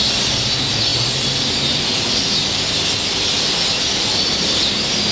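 A large flock of birds chattering as they settle into a roost tree: a dense, steady mass of high chirps. A low hum underneath fades out about halfway through.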